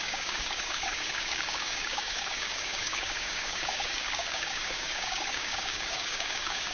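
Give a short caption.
A small stream running steadily, with insects trilling continuously in a fast, even pulse high above the water sound.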